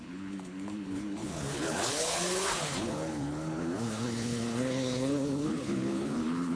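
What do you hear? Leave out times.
Enduro dirt bikes racing past one after another, engines revving hard and dropping through the gears as each rider accelerates along the dirt track. The engine noise rises and falls with each bike, with quieter gaps between passes.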